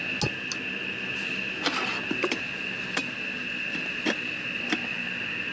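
Steady high chirring of night insects, with a series of sharp clicks and light metal clinks as a canister camp stove is lit and a metal kettle is handled on a metal table. The loudest clicks come about half a second and three seconds in.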